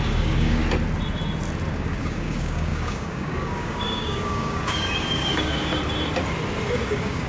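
Steady road traffic rumble from the street beside the stall, with a few brief high tones coming and going. A couple of light clicks come from a metal spatula turning the omelette in the pan.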